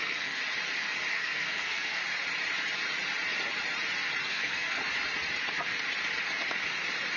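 Steady, loud hissing roar of sawmill machinery, unchanging throughout.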